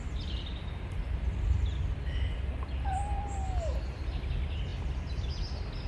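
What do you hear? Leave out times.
Outdoor ambience: small birds chirping on and off over a steady low rumble.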